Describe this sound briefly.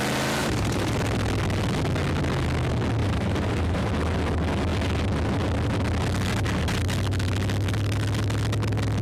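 Dirt-track stock car's V8 engine heard from inside the cockpit, loud and running at a steady low speed.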